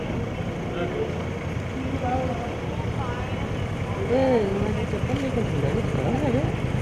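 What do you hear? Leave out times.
Background chatter of several people talking over each other.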